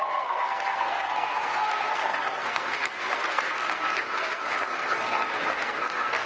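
Audience applauding: dense, steady hand-clapping from a large crowd.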